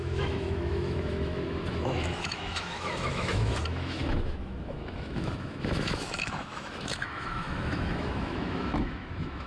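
Someone climbing out of a car's back seat: rustling and several sharp knocks, the loudest about eight and a half seconds in, over a low steady vehicle hum.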